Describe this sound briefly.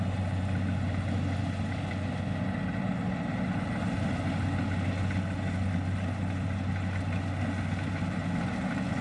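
Kubota DC-70 Plus rice combine harvester running steadily under load while cutting and threshing, with a constant engine hum under the clatter of its machinery.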